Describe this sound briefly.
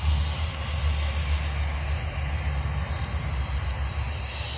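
Garden hose spraying water onto a dog's coat, a steady hiss, over a low steady rumble.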